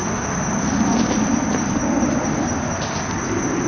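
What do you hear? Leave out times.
Insects, crickets and the like, singing in the surrounding vegetation as a steady high-pitched drone.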